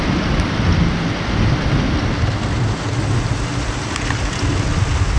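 Steady rain falling in a thunderstorm, over a low continuous rumble. A couple of faint ticks sound near the end.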